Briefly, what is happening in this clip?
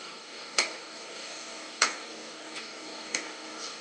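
Eating at a table: a handful of sharp, separate clicks and ticks of forks, dishes and mouths.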